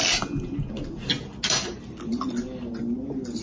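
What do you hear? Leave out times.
Cutlery clinking against plates and dishes at a dinner table.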